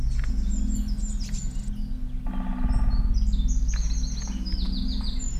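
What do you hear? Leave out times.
Several woodland songbirds singing.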